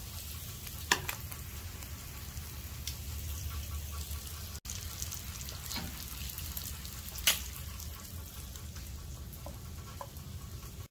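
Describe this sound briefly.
Food frying on a hot flat-top griddle.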